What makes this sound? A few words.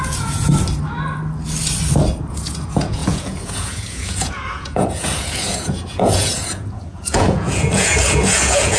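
saw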